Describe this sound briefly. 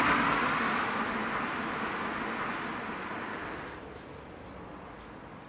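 A Škoda Octavia estate driving past.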